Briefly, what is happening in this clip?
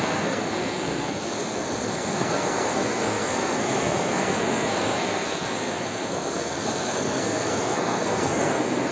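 Small surf breaking and washing up a sandy beach.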